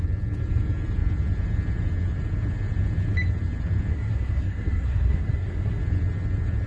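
Steady low hum with a faint high whine, a short beep about three seconds in, and the air quality monitor's high-pitched alarm tone starting right at the end: the monitor is signalling a hazardous atmosphere, oxygen under the 19.5% working limit.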